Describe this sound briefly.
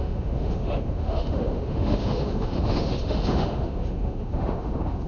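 Wind buffeting the action camera's microphone in flight under a tandem paraglider: a loud, steady low rumble of moving air.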